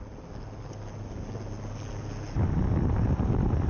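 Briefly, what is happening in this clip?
Rescue helicopter's engines and rotor running loud from the open cabin door.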